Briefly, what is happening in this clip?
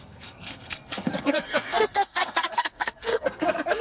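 Pogo stick bouncing.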